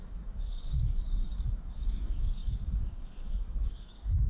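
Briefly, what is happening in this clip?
Small birds singing, with many short high chirps and trills throughout. Under them an uneven low rumble on the microphone.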